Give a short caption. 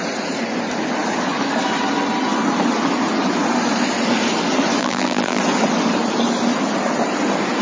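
Steady rush of street traffic, an even noise with no distinct events standing out.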